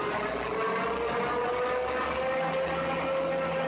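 A Peterbilt semi truck's diesel engine running steadily, its pitch creeping up slightly over the first couple of seconds.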